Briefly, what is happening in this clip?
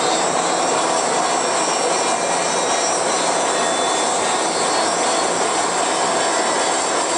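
Industrial bandsaw blade cutting through a thick forged aluminum part as a powered table slowly feeds the workpiece: a steady, loud cutting noise with a thin, steady high whine over it.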